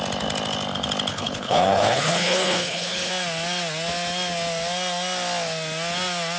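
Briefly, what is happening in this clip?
Gas two-stroke chainsaw cutting through a tree trunk.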